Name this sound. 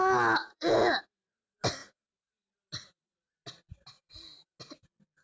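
child's voice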